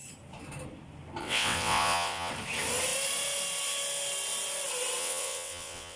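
Electric drill starting about a second in and running with a steady whine for several seconds, easing off near the end.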